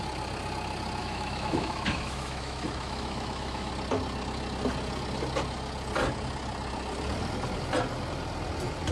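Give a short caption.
Kubota M6060 tractor's diesel engine running while its front loader carries a stack of pallet lumber.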